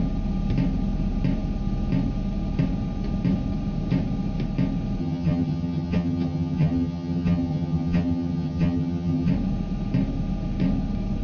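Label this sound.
ticking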